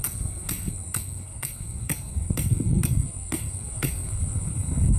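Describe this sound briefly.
A hammer driving a tent peg into the ground.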